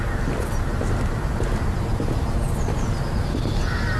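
Unhurried footsteps of hard-soled shoes on a stone garden path, a sharp step roughly every half second to second, over a steady outdoor background with a few faint bird chirps.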